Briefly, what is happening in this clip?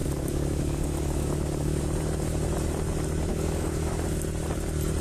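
Motorcycle engine running steadily as the bike rides along a rough dirt track.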